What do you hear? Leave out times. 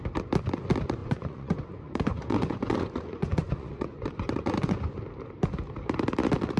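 Fireworks display at full barrage.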